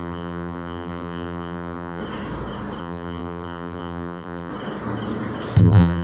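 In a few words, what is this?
phone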